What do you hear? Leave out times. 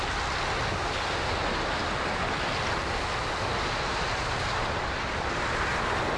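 Small waves washing up over a pebble beach close to the microphone.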